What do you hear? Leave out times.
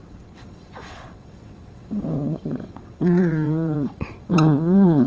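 Toy poodle making low play growls.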